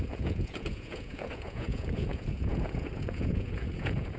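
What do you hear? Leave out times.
Wind rushing over a helmet-mounted camera as a downhill mountain bike rolls fast over rough dirt trail, with frequent rattles and knocks from the bike over roots and rocks.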